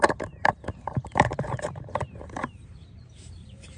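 Handling noise from the camera being moved and set down: a quick, irregular run of sharp clicks and knocks over the first two and a half seconds, then it goes quiet.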